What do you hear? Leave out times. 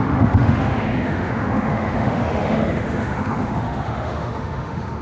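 Road traffic: vehicles passing one after another.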